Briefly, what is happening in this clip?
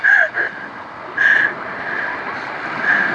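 Small waves washing up a sandy beach in a steady hiss of surf.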